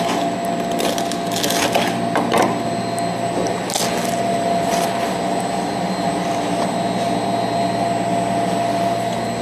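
Steady hum of bakery machinery. In the first few seconds a bread knife crackles through a crisp sourdough crust, and there is a single sharp click about four seconds in.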